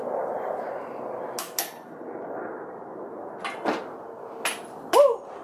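Scattered sharp clicks and knocks of hand tools and bolt hardware being handled while working under the front of a Jeep, with a short rising-and-falling squeak, the loudest sound, about five seconds in.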